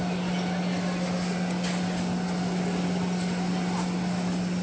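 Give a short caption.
Indoor exhibition-hall ambience: a steady low hum over a faint wash of distant crowd chatter.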